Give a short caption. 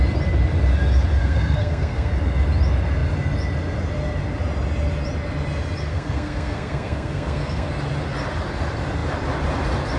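CN freight train passing close by.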